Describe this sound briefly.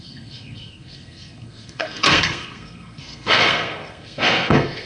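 A metal ladle knocking against a large aluminium stockpot while broth is served.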